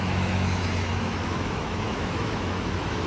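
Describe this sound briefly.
Steady noise of multi-lane road traffic, cars and motorbikes passing below.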